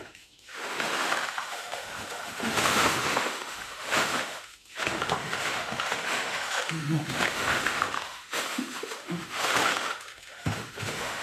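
Scrap sticker-backing paper and bubble wrap rustling and crinkling as a hand rummages through a cardboard box of packing filler. It comes in uneven stretches, with short pauses about half a second in and about four and a half seconds in.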